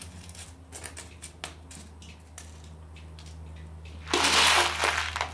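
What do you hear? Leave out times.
Masato (coarse granite grit) being scooped and poured onto the soil of a potted succulent, the grains rattling down in several short bursts.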